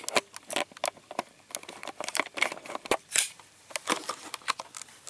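Handling noise: a run of irregular small clicks and rustles as the camera is picked up and repositioned.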